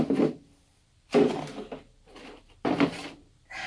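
Handling noise: four short knocks and rustles about a second apart as hand-held items are set down and picked up.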